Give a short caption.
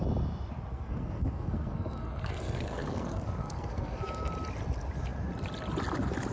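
Wind rumbling on the microphone and water lapping against the kayak's hull as it drifts.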